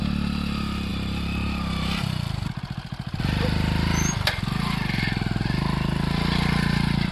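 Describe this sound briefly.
Motorcycle engine running, its revs easing off and picking up again several times.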